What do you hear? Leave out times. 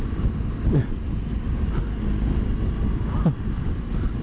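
Motorcycle riding at speed: steady wind rush buffeting the helmet-mounted microphone, over a low rumble of engine and road noise.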